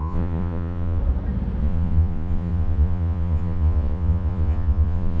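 Road traffic on a city street: a steady rumble of passing cars, fuller from about half a second in.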